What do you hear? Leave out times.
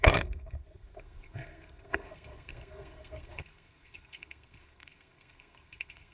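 Underwater ambience picked up by a GoPro: a steady, irregular crackle of fine clicks.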